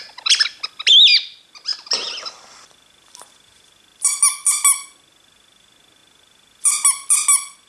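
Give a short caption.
Novelty animal-sound toys worked by hand.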